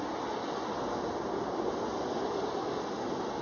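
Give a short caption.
Airbus A320 jet engines at takeoff power during the takeoff roll on a wet runway, with tyre spray in the mix: a steady rushing noise that slowly grows louder.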